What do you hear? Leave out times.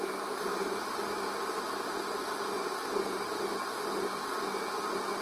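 Countertop blender motor running steadily, puréeing beetroot, boiled potato and white sauce into a smooth soup.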